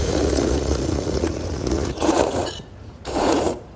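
A person slurping hot kalguksu broth from a stainless-steel bowl: one long sip of about two seconds, then two short slurps.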